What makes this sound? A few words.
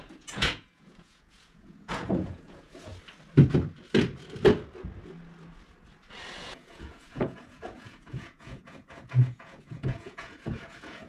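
handling noise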